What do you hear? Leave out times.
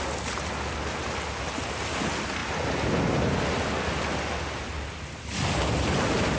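Sea surf washing onto a beach.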